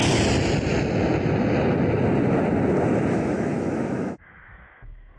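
Cesaroni N2600 Skidmark solid rocket motor at liftoff: a loud, steady roar with a hiss that fades downward as the rocket climbs away. The sound cuts off suddenly about four seconds in, leaving a much quieter low rumble.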